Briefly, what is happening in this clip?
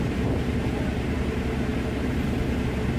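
A boat engine running with a steady low drone.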